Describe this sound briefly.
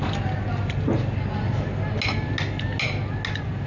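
Metal spoon and fork clinking against a plate while eating.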